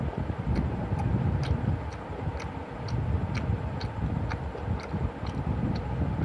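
Close-up chewing of a mouthful of egg roll with the mouth closed: short wet mouth clicks about two a second over a steady low rumble.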